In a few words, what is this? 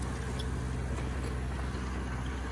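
diesel engine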